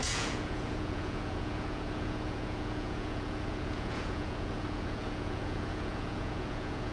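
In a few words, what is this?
diesel engine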